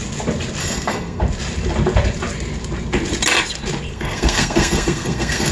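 A thin plastic bag being handled and opened, crinkling and rustling, with scattered small clicks and clinks. The sharpest crackle comes about three seconds in.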